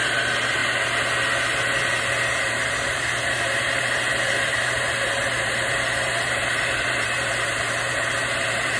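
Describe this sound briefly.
Handheld hair dryer running on its cool setting.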